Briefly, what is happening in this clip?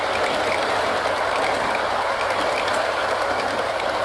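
H0-scale model freight train running on the layout track: a steady whirring, rolling noise from its motor and wheels.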